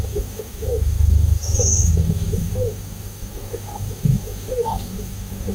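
Burchell's coucal's bubbling call, faint: a long run of low hooting notes, about three a second. A brief high chirp from a small bird comes about one and a half seconds in.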